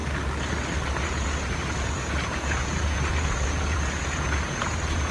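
Steady low rumble of wind on the microphone, with a faint, evenly pulsing high insect trill behind it.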